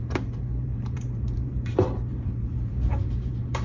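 Laminating machine running with a low steady hum while a laminating pouch is fed and handled, with a few light clicks and taps and one sharper tap about two seconds in.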